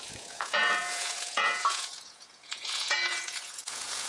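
Sliced onions sizzling in oil on a hot charcoal-heated griddle, with metal spatulas scraping across the griddle plate three times, each stroke ringing briefly.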